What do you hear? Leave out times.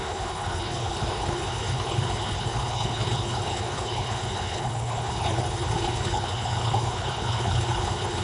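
Heavy truck engine running steadily at a constant speed.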